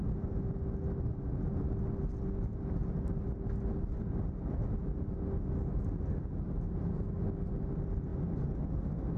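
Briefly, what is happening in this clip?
Cabin noise inside an Airbus A320-200 on its landing rollout: a loud, steady rush of engines and runway rumble with a constant hum.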